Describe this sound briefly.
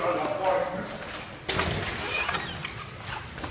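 Indistinct voices talking.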